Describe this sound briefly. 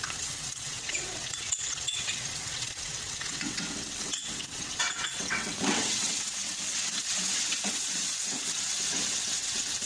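Ginger-garlic paste and onions sizzling as they fry in hot oil in a metal pot, stirred with a metal ladle that scrapes and knocks against the pot now and then.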